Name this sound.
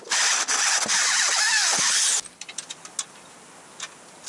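electric drill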